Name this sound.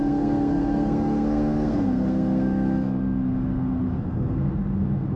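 car engine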